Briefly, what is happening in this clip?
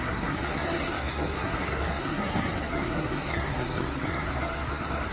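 Steady running noise of a Keikyu Main Line electric train heard from inside the carriage while it travels at speed: a low rumble with a faint steady hum through it.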